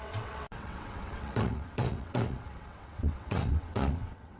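Hammer striking metal: five sharp blows about half a second apart, with one duller knock among them.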